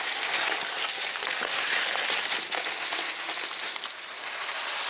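Mountain-bike tyres hissing and splashing through wet mud on the trail, with a few sharp clicks of the bike in the first couple of seconds.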